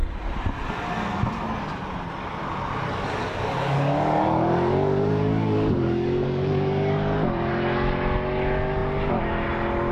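McLaren 720S GT3 EVO race car's twin-turbo V8 accelerating hard away, its note climbing through the revs and dropping abruptly at three quick upshifts, about halfway through, then at roughly two-second intervals.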